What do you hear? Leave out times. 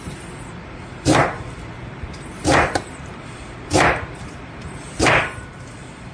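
Chef's knife slicing pickled radish on a plastic cutting board.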